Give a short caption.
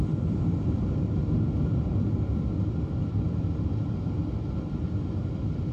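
Boeing 777-200's GE90 turbofan engines at takeoff power, heard from inside the cabin over the wing: a loud, steady, deep rumble through the takeoff roll, lift-off and initial climb.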